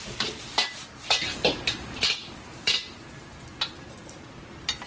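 Metal ladle clanking against a black steel wok as fried rice is stirred and scooped: a run of sharp, irregular clanks that thin out after about three seconds.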